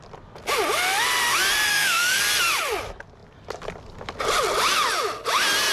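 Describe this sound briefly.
Husqvarna T540i battery chainsaw cutting dead birch in four bursts, the electric motor's high whine rising and wavering in pitch as it bites into the wood.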